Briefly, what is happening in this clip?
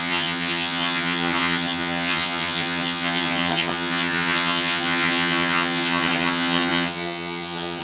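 Chicken deep-frying in a large cauldron of hot oil.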